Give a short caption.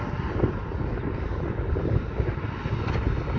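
Side-by-side UTV engine running at low speed as the machine crawls over rock, heard as a steady low drone from a distance.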